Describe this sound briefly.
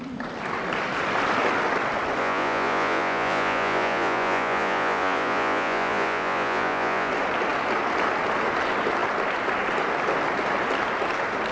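Concert audience applauding after a piano performance.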